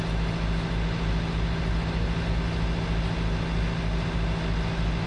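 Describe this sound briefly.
Heavy engine running steadily at a constant speed, with an even low throb.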